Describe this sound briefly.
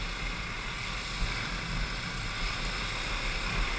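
Kawasaki KLX 250 trail bike's single-cylinder four-stroke engine running continuously while riding a dirt track, mixed with rumble from the ride.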